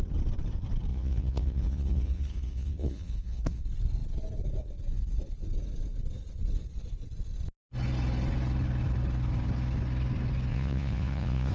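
Motorboat engine running steadily, with rumbling wind on the microphone in the first part and a few sharp clicks. After a brief dropout about two-thirds of the way through, the engine's drone is steady and even.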